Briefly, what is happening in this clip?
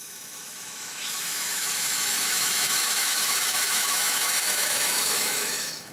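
Water rushing through the cold-water inlet valve into a drained gas water heater tank as it refills.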